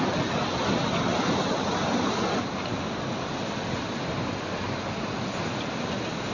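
Floodwater rushing in a torrent through barrage sluice gates: a steady, loud wash of churning water that drops slightly in level about two and a half seconds in.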